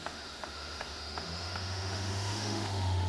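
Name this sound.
vehicle engine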